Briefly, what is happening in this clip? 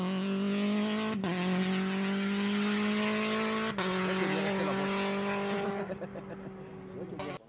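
Rally car engines at full throttle, climbing through the gears with sharp upshifts.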